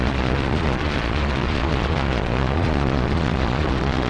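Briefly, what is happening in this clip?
Racing kart's engine running hard through a lap, heavily buffeted by wind on the onboard microphone; its note climbs slowly along the straights and drops back several times for the corners.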